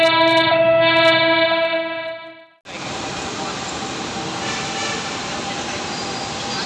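A train horn sounds one long steady blast that fades out about two and a half seconds in. It is followed by a steady wash of city traffic noise from the road below the elevated tracks.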